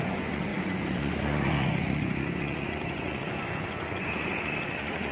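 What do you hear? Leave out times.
Road traffic on a bridge: a steady engine rumble.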